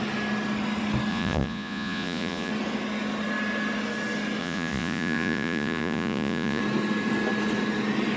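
Xiaomi S10+ robot vacuum running: a steady whir of its suction fan and brushes with a constant low hum and a thin high whine, and one short knock about one and a half seconds in.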